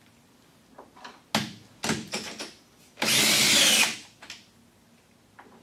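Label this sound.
cordless drill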